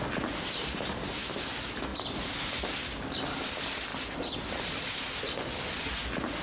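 Boots crunching through snow in slow, even steps, about one a second.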